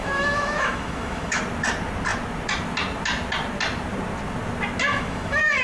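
Indian ringneck parakeet calling: a short pitched call at the start, then a quick run of about eight short sharp chirps, then a longer, rich-toned call near the end.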